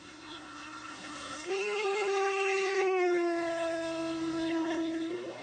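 Radio-control model plane's motor and propeller droning in flight, a steady whine. About one and a half seconds in it jumps up in pitch and gets louder, then slides back down a little a second later and holds.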